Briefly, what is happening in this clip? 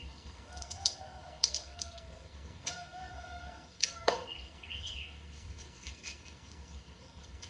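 Chickens clucking.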